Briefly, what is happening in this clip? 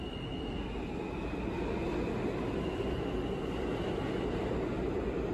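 NYC Subway R160B train pulling out, its Siemens propulsion whining in tones that step in pitch. Under the whine is a rumble of wheels on rail that grows louder as the train gathers speed.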